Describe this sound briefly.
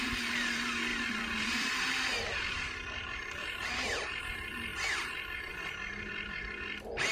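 Electric motors and gearboxes of a Huina RC excavator whining in short runs as the arm, bucket and body move, the pitch rising and falling with each motion.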